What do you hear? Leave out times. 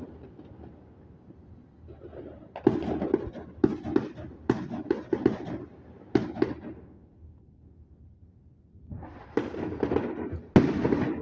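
Aerial fireworks bursting: scattered sharp bangs early on.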